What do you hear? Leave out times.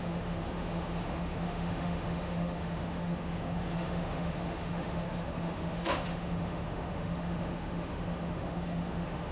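Car ferry's MWM diesel engine running steadily, a low drone heard inside the wheelhouse.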